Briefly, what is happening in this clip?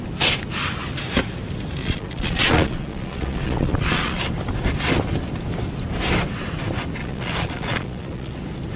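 Handling noises from a short ice-fishing rod and the angler's clothing: scattered small clicks and brief rustles.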